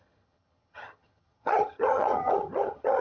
Sound effects > Animals
ANMLDog 2 dogs barking
2 dogs barking in a suburban backyard. Recorded with Zoom H6e and processed in iZotope
bark, dog, barking